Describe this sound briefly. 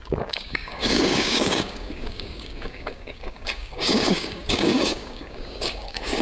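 Slurping and chewing of wide, chili-oil-dressed youpo noodles. Several long slurps.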